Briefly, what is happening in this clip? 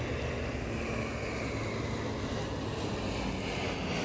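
Fountain water running down a granite cone into a shallow pool and churning from a low bubbling jet.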